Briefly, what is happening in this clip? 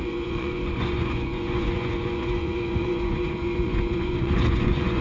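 Boat engine running steadily under wind buffeting the microphone.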